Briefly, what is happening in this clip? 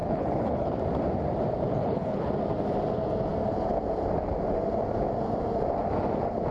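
Snowmobile engine running at speed, its pitch wavering up and down with the throttle, over a steady rushing noise.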